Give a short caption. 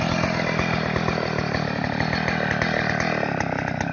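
Two-stroke chainsaw revving and dipping in pitch as it cuts through firewood logs.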